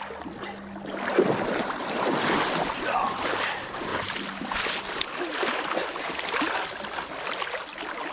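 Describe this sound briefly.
Fast creek current rushing and splashing around a person wading through it.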